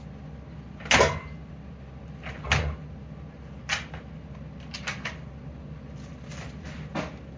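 Wire dog crate rattling and clicking as a Siberian husky pushes in at the door with the puppy inside: a handful of short, irregular clicks and knocks, the loudest about a second in.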